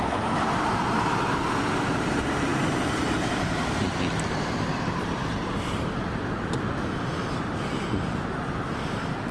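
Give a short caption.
Road traffic noise.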